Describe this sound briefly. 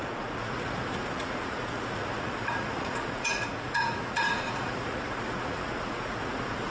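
Kitchenware clinking.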